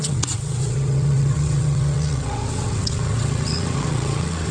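Motorcycle engine running with a steady low drone, growing louder near the end as it comes closer.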